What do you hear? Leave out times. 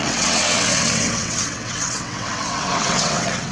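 A motor engine running steadily.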